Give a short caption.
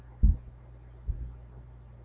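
Dull thumps of children's feet stepping and stomping on a carpeted floor during a boxing footwork drill, about nine at uneven intervals, over a steady low electrical hum.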